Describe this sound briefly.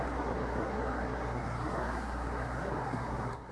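Busy city street traffic: a steady wash of cars and buses passing.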